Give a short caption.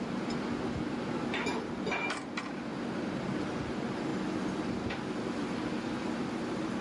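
Steady drone of steel-plant machinery with a constant low hum, and scattered metallic clinks and knocks as the ladle slide gate mechanism is worked on by hand.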